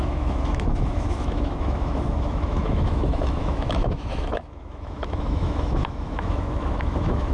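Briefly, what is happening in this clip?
Wind buffeting the microphone on the open deck of a ship under way, over a steady low rumble from the ship.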